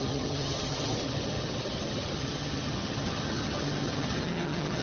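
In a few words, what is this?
tool work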